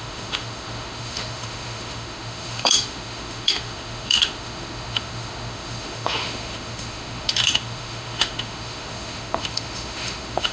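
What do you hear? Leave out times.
Scattered metallic clicks and clinks of a hand wrench turning a pulley installer tool, pressing the pulley onto a power steering pump shaft.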